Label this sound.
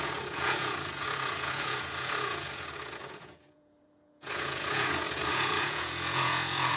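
jigsaw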